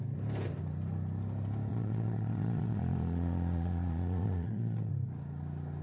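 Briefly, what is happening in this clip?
A vehicle's engine running while driving.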